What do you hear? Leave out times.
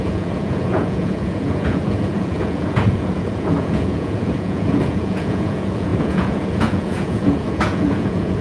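Indesit IDC8T3 condenser tumble dryer running: a steady low rumble of the motor and turning drum, with irregular sharp clicks and knocks.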